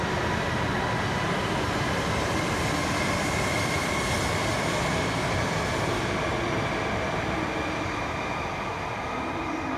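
A Shinkansen train in H5-series livery running past along an underground platform track: a loud, steady rush of wheels on rail with a faint steady whine over it. The sound eases off slightly near the end as the last car goes by.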